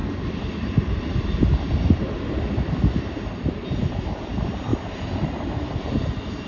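Long freight train of tank cars rolling along the track, a steady low rumble with irregular low thumps.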